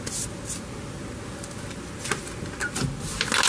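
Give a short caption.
Thick glossy slime with soft clay mixed into it, being squished and kneaded by hand. It gives irregular crackly clicks and pops, with several louder pops scattered throughout.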